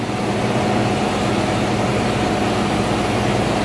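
Steady machine noise: an even rush with a low hum and a faint higher whine held under it, with no break.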